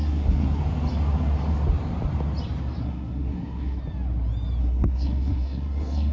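Steady low outdoor rumble, with a few faint high chirps about four and a half seconds in and a single sharp click just after.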